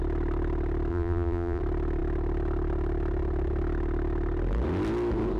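2019 Honda Civic Type R's turbocharged 2.0-litre four-cylinder idling through a Remus exhaust with a 3-inch pipe and three carbon-fibre tips. About four and a half seconds in, the engine is revved once, rising and dropping back to idle.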